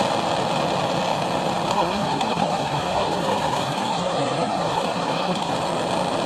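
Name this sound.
gas torch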